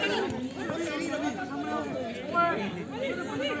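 Several people talking and calling out at once, overlapping chatter, with one louder call about two and a half seconds in.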